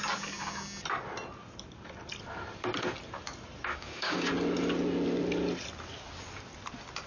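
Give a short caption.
Spoons and tableware clinking and tapping against bowls at a dinner table.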